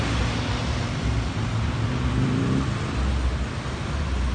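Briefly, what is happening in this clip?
Road traffic on a city street: a steady engine and tyre rumble with vehicles passing one after another.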